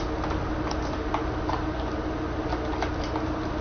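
Computer keyboard typing: a run of faint, irregular keystrokes over a steady low hum.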